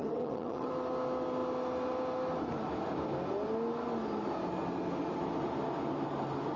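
Car engine and road noise heard from inside the car, the engine's pitch rising in short sweeps three times and holding steady in between.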